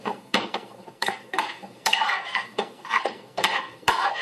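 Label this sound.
spoon stirring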